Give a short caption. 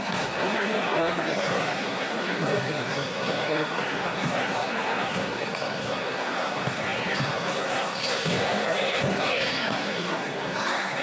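Reverberant gymnasium hubbub of many voices chattering and calling out, with repeated smacks and bounces of volleyballs being hit on the courts.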